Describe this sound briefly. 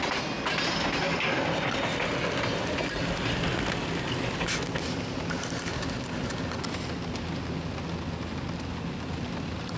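Freight train of tank cars passing, its wheels clicking and clattering over the rail joints.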